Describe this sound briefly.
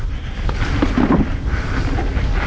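Wind buffeting the microphone over the rumble of a mountain bike's tyres rolling fast on a dirt trail, with knocks and rattles as the bike hits roots and bumps.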